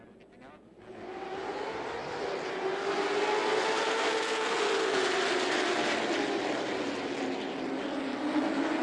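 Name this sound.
race cars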